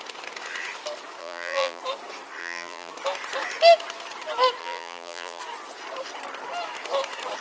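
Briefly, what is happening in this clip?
A wildfowl flock calling, with scattered honks over a steady background hiss.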